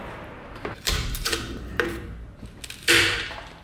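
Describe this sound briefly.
Hand tools working a beech wood handle blank: hacksaw strokes cutting the wood.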